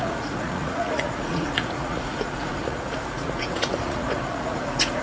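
Close-up chewing of a bite of embutido (Filipino pork meat roll) with rice, eaten by hand, with wet mouth clicks scattered throughout. The loudest clicks come about five seconds in.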